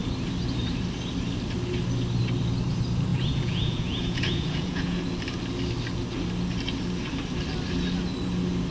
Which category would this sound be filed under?
Soundscapes > Nature